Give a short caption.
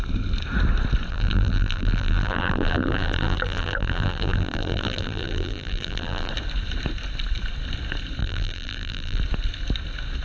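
Muffled sound of an underwater camera: an uneven low rumble with many small knocks as water moves around it, under a steady high whine of several tones.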